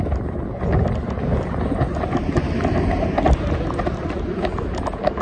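Running footsteps on a paved platform, a quick run of sharp steps over a steady low rumble.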